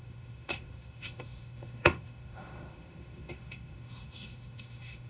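Light clicks and taps of a clear silicone nail stamper and plastic stamping tools being handled, the sharpest one a little over one and a half seconds in, over a faint steady low hum.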